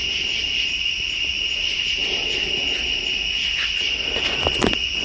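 Crickets chirping in a steady, continuous high-pitched chorus, with a single sharp click near the end.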